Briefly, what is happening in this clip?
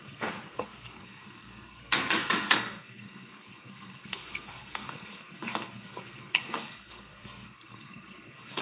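Wooden spatula stirring and knocking against a non-stick wok full of tomato and minced chicken sauce.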